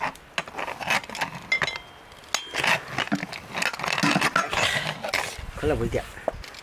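Kitchen cooking noises: scattered clicks, knocks and scrapes, with a short metallic ring about one and a half seconds in and a brief voice about five and a half seconds in.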